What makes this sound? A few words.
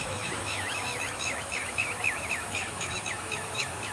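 bird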